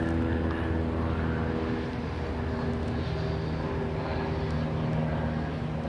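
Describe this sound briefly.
Steady engine drone with a low hum.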